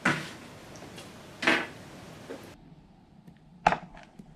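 Pieces of sliced raw goose breast dropped by hand into a plastic bowl, two short soft splats with rustle. Near the end, one sharp knock and a few faint ticks.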